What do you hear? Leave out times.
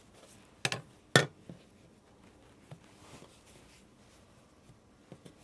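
Metal bench scraper pressed down through a rolled log of biscuit dough, its blade knocking on the wooden butcher-block board as each slice is cut.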